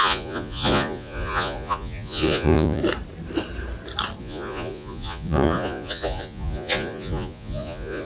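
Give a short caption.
Close-up crunchy chewing of Cheetos-coated breaded shrimp.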